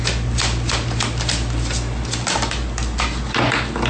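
A deck of tarot cards being shuffled by hand, cards slipping from one hand to the other in quick, irregular soft clicks, with a louder clatter of cards about three and a half seconds in.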